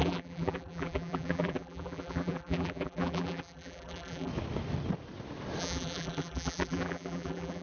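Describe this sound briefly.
Wind buffeting the microphone over the rumble of longboard wheels rolling fast on asphalt, gusty and uneven.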